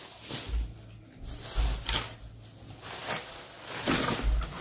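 Rustling and a few soft thumps as Christmas tree decorations are handled and set down.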